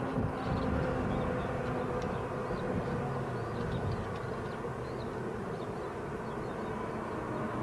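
Embraer E190-E2's Pratt & Whitney PW1900G geared turbofan engines running at taxi power: a steady hum with several held tones, while the jet rolls slowly on the taxiway. Faint short high chirps sound over it.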